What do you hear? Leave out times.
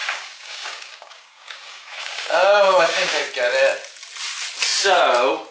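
Rustling and crinkling of a black fabric softbox as it is handled and unfolded.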